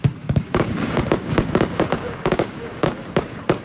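Röder 'Farbtastisch' F2 fireworks firing: a rapid, irregular string of sharp bangs and cracks as shots launch and burst. The last bang comes a little before the end and then dies away.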